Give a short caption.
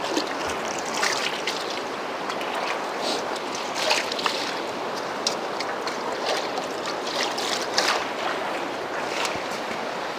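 Mountain river rushing steadily, with a few faint clicks over it.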